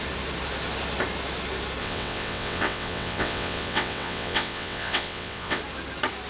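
A series of sharp knocks, one about a second in and then a regular run of about two a second through the rest, over a steady background hum of outdoor noise.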